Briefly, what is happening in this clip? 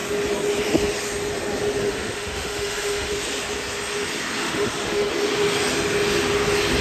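Jet airliner engines running, a steady whine over a low rumble.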